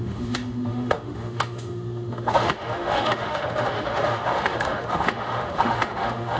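Ice cubes rattling and clinking against the plastic cup as a long spoon stirs an iced green grape ade, starting about two and a half seconds in and going on nearly to the end. Before that, a few sharp clicks from the ice as sparkling water is poured over it.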